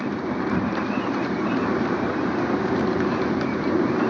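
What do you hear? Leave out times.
Strong wind rushing over a sailboat's foredeck in heavy weather, buffeting the microphone in a steady roar.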